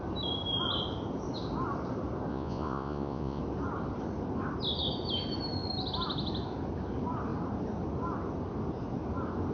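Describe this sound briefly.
Wild songbirds calling.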